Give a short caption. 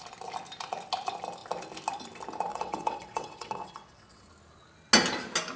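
Crockery, a spoon and a metal kettle clinking and knocking.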